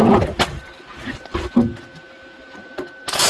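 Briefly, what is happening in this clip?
Welder laying short tack welds on the sheet-steel rear inner wheel arch of a car body: about twenty brief bursts of sizzle in quick groups.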